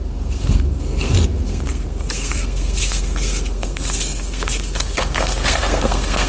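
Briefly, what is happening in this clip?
Crumbled reformed gym chalk squeezed and worked between the hands: soft powdery scrunching and crunching, with a few sharper cracks now and then.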